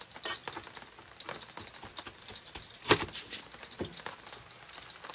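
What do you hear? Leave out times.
Aluminium foil being handled and folded into a food packet: scattered taps and clicks with one sharp knock.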